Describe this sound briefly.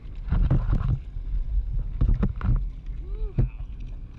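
Wind buffeting the camera microphone and water sloshing around a small boat, with a heavy low rumble.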